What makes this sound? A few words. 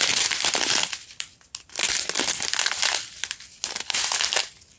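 plastic bag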